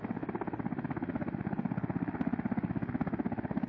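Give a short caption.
Military helicopter's rotor and engine running steadily and loud, a continuous rush with a hum of several low steady tones underneath.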